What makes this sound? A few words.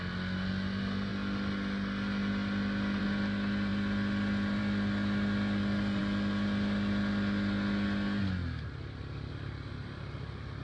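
engine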